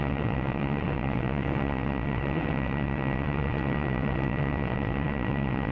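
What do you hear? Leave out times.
Steady rumble and rush inside the passenger cabin of a Taiwan High Speed Rail 700T bullet train running at speed. A thin, steady high whine sits above the noise throughout.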